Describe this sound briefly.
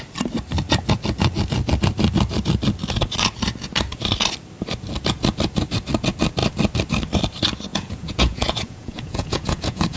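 A pointed tool scratching and crumbling pressed eyeshadow powder out of the pans of a plastic palette.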